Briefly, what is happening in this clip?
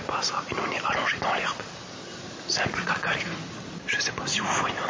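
Whispered speech: several short whispered phrases with quiet gaps between them.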